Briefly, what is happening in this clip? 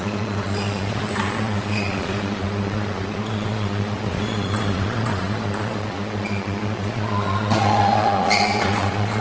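A table tennis ball clicking sharply and irregularly off the bats and the table during play, over a steady low hum.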